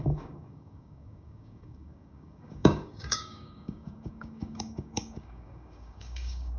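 Stainless mesh sieve of flour knocking against an enamel bowl while sifting: one loud ringing clink about two and a half seconds in, then a quick run of lighter metallic taps and clinks. A soft low rumble follows near the end.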